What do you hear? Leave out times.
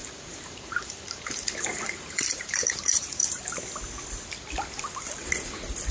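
Knife cutting and scraping at a freshly caught perch: faint.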